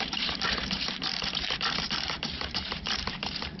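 Gloved fingers scratching and brushing away dry, crumbly soil and leaf litter to uncover a stone blade, a run of irregular crackling scrapes.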